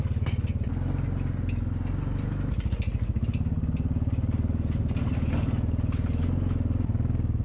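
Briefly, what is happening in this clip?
ATV engine running steadily while the quad is ridden, heard from on the machine.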